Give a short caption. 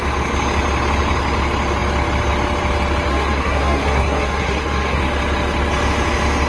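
City transit bus pulling up to a stop.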